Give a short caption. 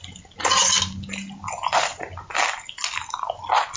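A person chewing a mouthful of food up close to the microphone.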